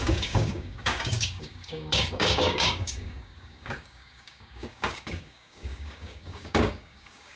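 Kitchen handling sounds at a stainless steel sink: a plastic cutting board and utensils knocking and clattering in separate short knocks, with a dense cluster about one and a half to two and a half seconds in and one sharp knock about six and a half seconds in.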